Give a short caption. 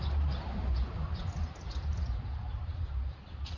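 Tent pole sections clicking together as they are handled and joined, a few sharp clicks, over a low rumble.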